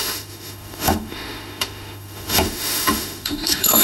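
Carbide burnisher drawn along the edge of a steel cabinet scraper clamped in a vise: a few short, separate strokes of hard metal rubbing on metal, the loudest near the end. Each stroke rolls the scraper's edge over into a cutting hook.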